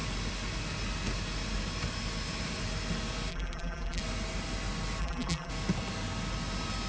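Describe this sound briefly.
Floatplane's piston engine and propeller running while taxiing on the water, heard from inside the cabin.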